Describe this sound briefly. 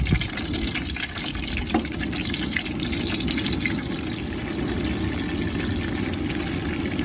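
Stuffed chicken wings deep-frying in a large aluminium pot of hot oil, sizzling and bubbling.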